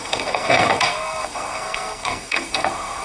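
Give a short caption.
AIWA E295DK VHS video cassette player, top cover removed, taking in a cassette: several clicks and clunks from the cassette being pushed in and the loading mechanism, over a whirring motor.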